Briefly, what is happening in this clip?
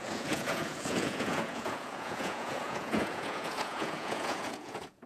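Loud scraping and crunching of a loaded plastic sled dragged over crusted snow, with many small cracks as the crust breaks.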